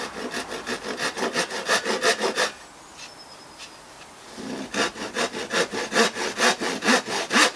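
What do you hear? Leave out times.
Hand saw cutting through a pallet-wood slat in fast, even back-and-forth strokes. The sawing builds up, pauses briefly, runs on steadily.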